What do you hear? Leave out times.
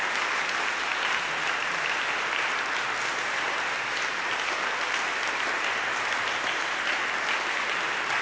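Audience applauding.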